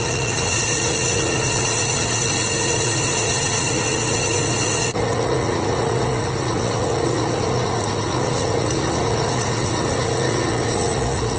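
South Bend metal lathe running while its tool bit faces the end of a turned metal oil cap: a steady hum with the hiss of the cut as chips curl off. The higher hiss drops away about four and a half seconds in.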